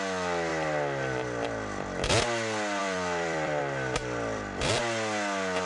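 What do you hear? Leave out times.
Vintage air-cooled single-cylinder two-stroke dirt bike engine being revved on the stand: the throttle is blipped again and again, each rev climbing quickly and dying away.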